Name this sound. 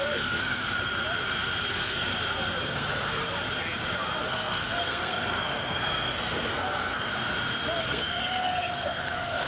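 jet engine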